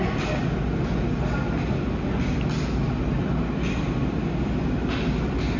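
Metal spatulas scraping across a stainless-steel cold plate as ice cream is spread flat for rolled ice cream, in short strokes about once a second, over a steady low rumble.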